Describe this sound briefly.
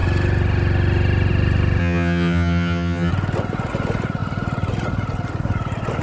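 Motorcycle engine running while under way.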